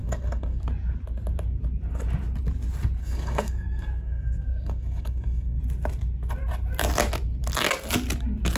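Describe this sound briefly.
Packing tape being ripped off a cardboard box.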